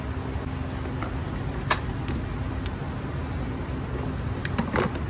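A few light plastic clicks and taps from hands handling the battery's positive-post cap and cable: a single click about one and a half seconds in, two more within the next second, and a quick cluster near the end, over a steady low hum.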